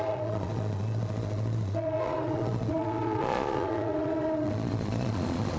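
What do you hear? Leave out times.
R.J. Corman diesel locomotive sounding its multi-chime air horn for a grade crossing.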